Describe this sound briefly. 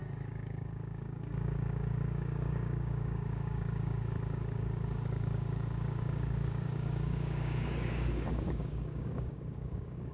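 Motorcycle engine running steadily while being ridden, with wind rushing on the microphone.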